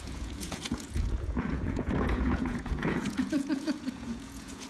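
Chair rolling across the floor with a low rumble and rattling, loudest in noisy bursts around the middle. A few short voice sounds follow near the end.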